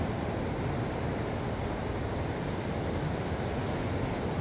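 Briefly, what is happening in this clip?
Sea surf washing against a rocky shore, a steady rushing wash of waves.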